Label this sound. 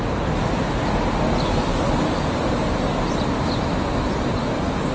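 electric train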